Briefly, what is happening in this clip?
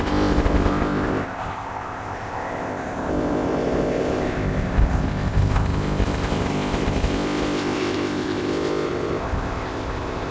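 A car engine accelerating hard through the gears: its pitch climbs, drops back at each shift and climbs again, over a heavy low wind rumble.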